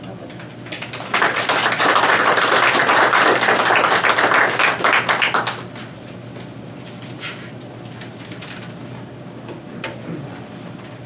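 Small audience applauding for about four and a half seconds, starting just over half a second in, then a quiet room with a few faint knocks.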